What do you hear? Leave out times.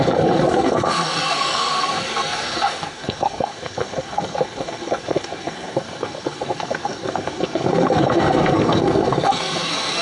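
Scuba diver breathing through a regulator underwater.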